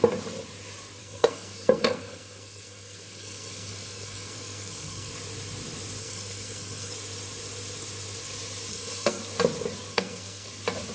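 Chopped onions sizzling as they fry in hot oil in a pot. A spoon stirs them and knocks against the pot a few times near the start and again near the end.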